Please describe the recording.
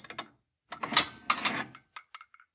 Sound effects > Objects / House appliances
Tableware - Handle plates
Organize the dishes and tidy the dresser. Porcelain clinks. * No background noise. * No reverb nor echo. * Clean sound, close range. Recorded with Iphone or Thomann micro t.bone SC 420.